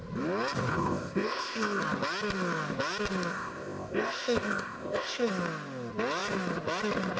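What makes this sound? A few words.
car engine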